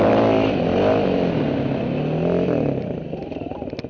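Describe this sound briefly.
Dirt bike engine ridden on a rough trail, its revs rising and falling constantly with the throttle.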